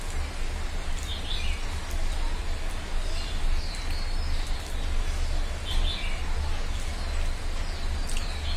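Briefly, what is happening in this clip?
Small birds chirping on and off over a steady low rumble.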